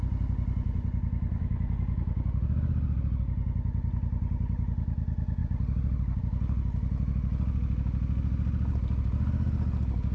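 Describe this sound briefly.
Honda Africa Twin's 998 cc parallel-twin engine running under way on a rough dirt track.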